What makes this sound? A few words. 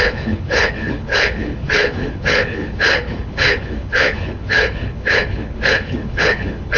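breathing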